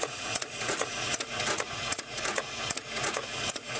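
Automatic wire cutter running as it feeds and cuts 22-gauge brass reed wire: a steady mechanical whir with a regular run of sharp clicks from the cutting action.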